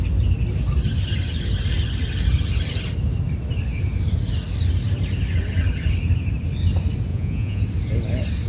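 Wind rumbling on the microphone, with birds and insects chirping steadily in the background, and one short sharp click near the end.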